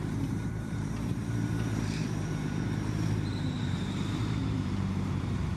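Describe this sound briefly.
Heavy diesel dump truck engines running.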